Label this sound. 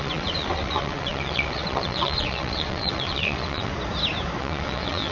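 chicken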